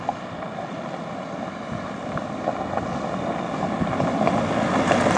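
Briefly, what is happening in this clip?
Land Rover Discovery Sport SUV driving toward the listener on a dirt and gravel track: engine and tyre noise growing steadily louder as it approaches, with a few small clicks of stones under the tyres.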